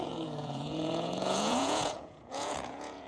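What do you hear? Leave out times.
A run of cars accelerating away past the roadside one after another, in short separate takes. Each engine revs up, drops as it shifts, and fades as the car passes.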